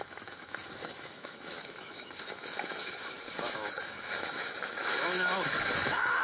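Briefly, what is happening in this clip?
Foam sled sliding down a snowy slope, the scraping hiss of snow growing steadily louder as it picks up speed.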